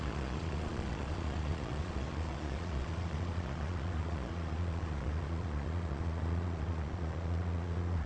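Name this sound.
road traffic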